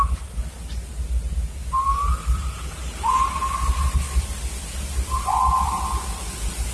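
Whistled notes at about one pitch: a couple of short rising ones, then three longer held notes a second or so apart, over the steady low rumble of the vehicle cab.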